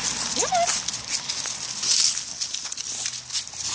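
A bulldog moving about on a leash over a path covered in dry leaves: scuffs and rustles, with one short rising vocal sound about half a second in.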